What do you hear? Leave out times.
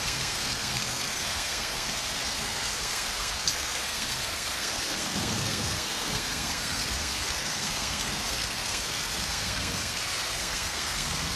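Heavy rain pouring steadily onto a roof, a dense even hiss.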